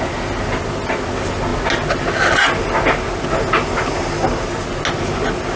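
A few faint clicks and light scrapes of a steel Allen key working the screw of the air release valve on an air rifle cylinder's knurled brass end cap.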